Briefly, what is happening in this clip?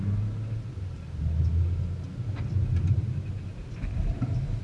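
Proton X50 SUV driving through a cone slalom, heard from inside the cabin: a low engine and road drone that swells and eases.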